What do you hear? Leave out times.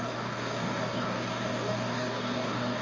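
Electric hair clippers running steadily with a low, even hum.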